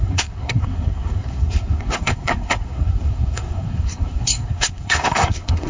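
Metal parts of a dismantled starter motor clinking and knocking as a long screwdriver is worked inside the housing: scattered sharp clicks, with the loudest cluster near the end, over a steady low rumble.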